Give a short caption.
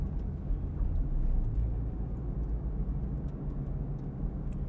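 Car engine and road noise heard from inside the moving car's cabin.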